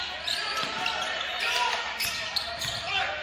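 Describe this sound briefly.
Game sounds in a gymnasium: a basketball dribbled on the hardwood court, with players and the bench calling out and shouting.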